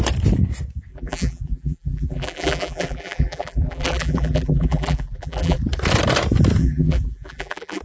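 Wind buffeting a phone's microphone in an uneven low rumble, mixed with irregular rustling and knocking from the phone being handled and moved.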